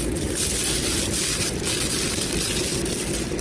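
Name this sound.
aluminium foil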